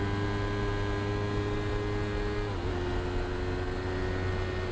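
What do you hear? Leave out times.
Sport motorcycle engine running under way, its revs wavering up and down.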